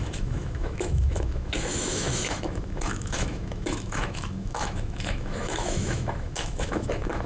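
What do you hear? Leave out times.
Close-miked chewing of sausage, with wet mouth clicks and lip smacks.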